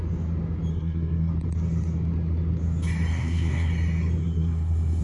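Nagano Electric Railway 1000 series Yukemuri express train (ex-Odakyu HiSE) moving slowly with a steady low hum. About two and a half seconds in there is a squealing hiss lasting just over a second.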